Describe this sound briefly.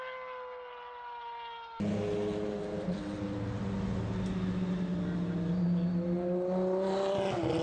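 Pagani Huayra R's V12 race engine at high revs.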